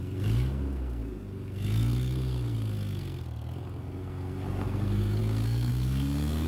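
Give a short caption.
Vehicle engine heard from under the chassis.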